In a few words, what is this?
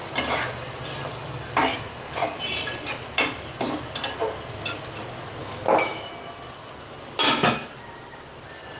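spatula stirring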